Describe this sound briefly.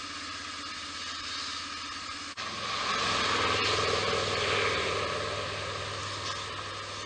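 A steady engine hum.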